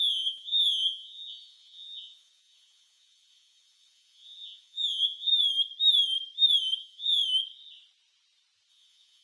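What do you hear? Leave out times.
Sultan tit singing.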